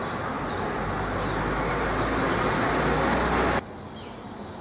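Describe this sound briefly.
Outdoor ambience of birds chirping, short high chirps repeated throughout over a steady background hiss.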